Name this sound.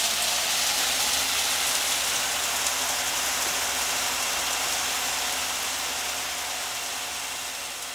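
vehicle engine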